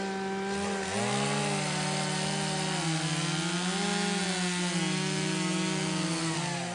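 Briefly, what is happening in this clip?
Petrol chainsaws cutting into a block of ice, the engines revving up and down as the throttle is worked. At least two saws run at once, their pitches rising and falling independently.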